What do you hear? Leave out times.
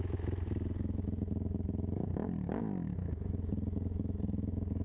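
Sport quad (ATV) engine running steadily under throttle while the quad is driven over sand.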